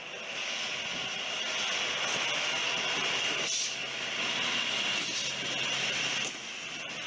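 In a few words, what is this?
hi-rail truck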